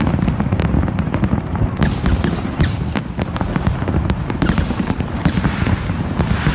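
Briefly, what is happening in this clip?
Massed fireworks display: a continuous barrage of bangs and crackles from many shells bursting at once, over a low rumble.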